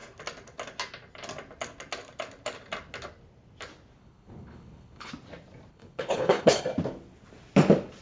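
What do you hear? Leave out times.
Impact wrench running the wheel bolts in.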